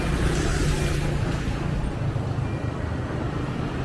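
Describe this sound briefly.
City street traffic.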